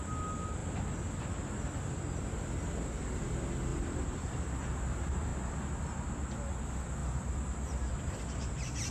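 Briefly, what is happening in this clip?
Rural outdoor ambience: a steady low rumble.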